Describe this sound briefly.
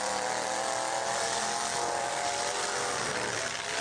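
Several stock demolition derby trucks' engines revving and running together, their pitch repeatedly rising and falling as they drive and reverse on dirt.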